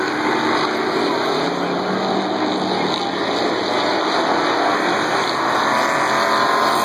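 Several dirt-track race car engines running together at racing speed as the field circles the oval, their pitch shifting as cars pass.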